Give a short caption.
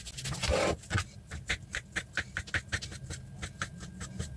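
Knife slicing a peeled banana on a plastic cutting board.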